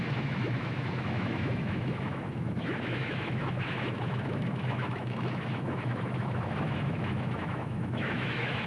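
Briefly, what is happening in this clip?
Loud, steady rumbling noise with a low hum underneath, starting and cutting off abruptly.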